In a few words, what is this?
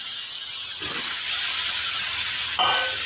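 frying food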